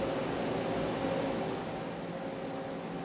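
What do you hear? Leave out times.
Doosan PUMA TT1800SY twin-spindle CNC turning center running.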